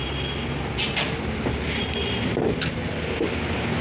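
A removed diesel injection pump being handled on a metal body panel: several short knocks and clinks, the loudest about two and a half seconds in, over a steady low hum.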